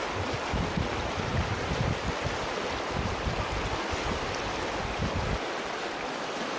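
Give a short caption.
Shallow river flowing fast over a stony bed: a steady rush of water.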